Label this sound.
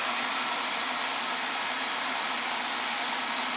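milling machine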